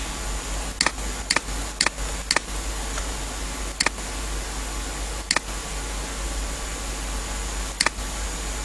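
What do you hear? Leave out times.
Computer mouse button clicking.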